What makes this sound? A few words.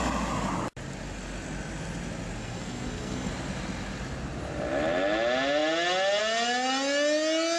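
church bells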